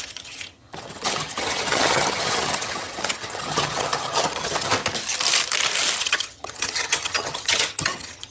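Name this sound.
chip bag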